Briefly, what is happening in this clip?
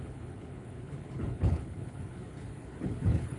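Road and engine noise inside a moving car's cabin, a steady low rumble.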